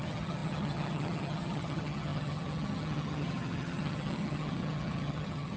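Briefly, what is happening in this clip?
Tractor engine running steadily under heavy load, powering an ARPS snow blower whose auger is driven straight off the PTO shaft, as it cuts through deep, heavy snow and throws it from the chute.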